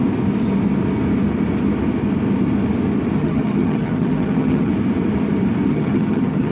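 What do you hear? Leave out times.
Steady running hum inside an Ursus CS12E electric city bus, heard in the passenger cabin, with a faint constant whine over it.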